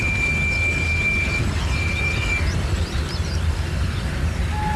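Low, steady rumble of a long freight train of NMG wagons running away on the track. A thin high whistling tone is held for about a second and a half near the start and comes again briefly a little later, and a lower short tone sounds near the end.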